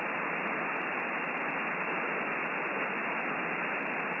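Steady shortwave static from an RTL-SDR v3 receiver tuned to 14.242 MHz upper sideband on the 20 meter amateur band. It is band noise with nobody transmitting, an even hiss cut down to the voice range by the receiver's sideband filter.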